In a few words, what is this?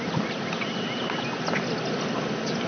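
birds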